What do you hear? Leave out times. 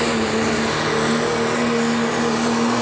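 Pickup truck's turbodiesel engine running flat out under full load while pulling a weight sled. Its pitch sags slowly as the sled bogs it down.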